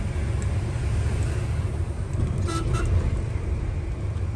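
Steady engine and road rumble heard from inside a moving vehicle on a highway. About two-thirds of the way through, a vehicle horn gives two short toots.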